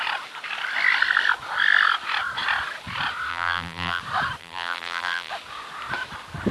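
Muscovy ducks calling softly: many short chirping, trilling calls overlapping in a rapid chatter. A louder low rumble sets in near the end.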